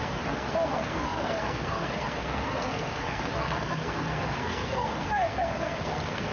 Ln., Dayong St., Zhonghe Dist., New Taipei City - Flow sound
Flow sound, Next to the park and the traditional market
Sony Hi-MD MZ-RH1 +Sony ECM-MS907